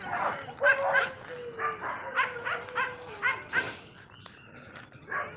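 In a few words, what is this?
dog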